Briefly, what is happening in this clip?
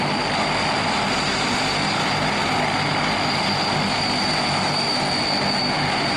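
Aircraft engines running steadily and loudly, an even rushing noise with a steady high whine over it.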